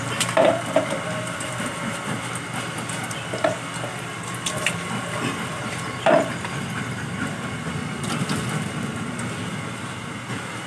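A plastic water dipper knocking against the concrete floor while a dog is being soaped: two loud, sharp knocks with a brief ring, about half a second in and about six seconds in, and a few lighter clicks between them.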